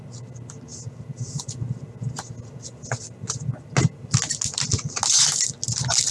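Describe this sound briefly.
Glossy trading cards handled and slid against one another with light scratchy clicks.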